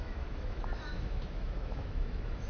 Brussels, Parvis de Saint-Gilles, the bells
Saint-Gilles, Belgium, 28 September 2011